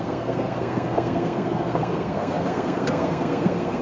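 Steady rush of water along a small boat's hull under way, with a faint low hum from the ePropulsion Navy 6.0 electric outboard running.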